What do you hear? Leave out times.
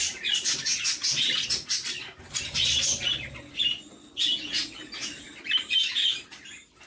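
Budgerigar chicks in a nest box chirping in rapid, high-pitched calls: the begging calls of young chicks being fed by a parent. The calling is near-continuous.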